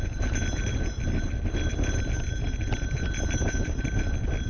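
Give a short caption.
Mountain bike rolling along dirt singletrack: the tyres rumble over the ground and the bike rattles and knocks on the bumps, with a thin high-pitched buzz over it.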